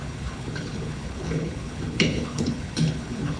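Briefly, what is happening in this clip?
Scattered metallic clicks and light taps from the cast-iron pulley and spindle of a steam engine's flyball governor being handled and worked with a hand tool at the hub. About seven irregular ticks over a low steady hum.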